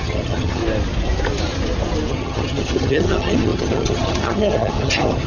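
Indistinct voices of people talking at an outdoor market stall over a low background rumble, with a few sharp clicks near the end.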